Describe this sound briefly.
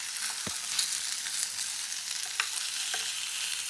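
Pearl spot fish (karimeen) shallow-frying in oil in a pan: a steady sizzle, with light taps and scrapes of a spoon and spatula as the fish are turned over.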